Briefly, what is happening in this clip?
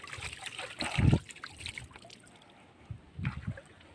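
Water splashing in the shallows as a hooked fish is grabbed by hand at the rocky water's edge.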